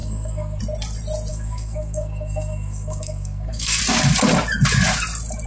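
A load of soil pours out of a JCB 3DX backhoe bucket into a tractor's steel trolley in a rough, rushing burst about four seconds in, lasting roughly a second. A diesel engine hums steadily underneath.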